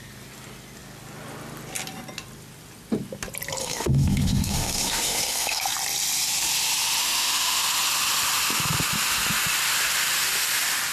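A can of bubly mango sparkling water cracks open about three and a half seconds in, then is poured into a tumbler, fizzing and splashing steadily for about six seconds before the pour stops near the end.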